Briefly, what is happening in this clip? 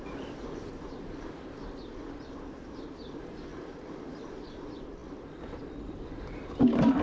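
Steady rolling noise of a bicycle on the move.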